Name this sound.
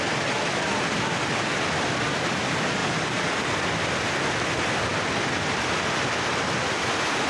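ocean surf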